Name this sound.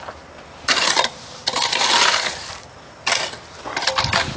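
scraping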